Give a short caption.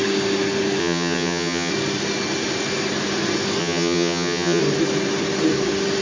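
Fakir Deluxe Öko Line 9800S carpet and upholstery washing machine running steadily, a constant motor whine over the rush of its suction, with the narrow upholstery nozzle drawn across a fabric sofa.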